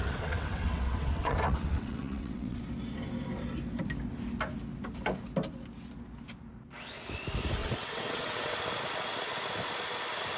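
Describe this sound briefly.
Circular saw cutting a strip off the edge of a pine dresser top.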